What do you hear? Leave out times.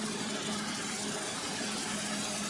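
Claas Jaguar 970 self-propelled forage harvester chopping maize, its engine and chopper running steadily under load, with a Fendt tractor and trailer running alongside. It is a dense, continuous machine noise with a low hum that comes and goes.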